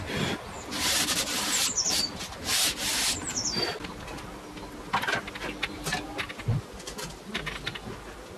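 Sandpaper on a block being rubbed back and forth along a thin wooden strip by hand, in a series of rasping strokes that stop about three seconds in. A few light clicks and taps follow.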